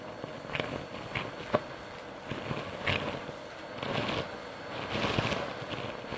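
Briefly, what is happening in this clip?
Vacuum cleaner running steadily.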